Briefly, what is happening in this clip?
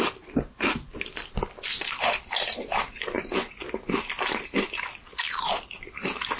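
Biting and chewing an Oreo cream tart.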